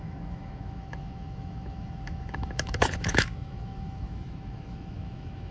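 Hands handling console parts on a workbench: scattered light clicks and knocks, with a louder cluster of clinks about two and a half seconds in, over a faint steady hum.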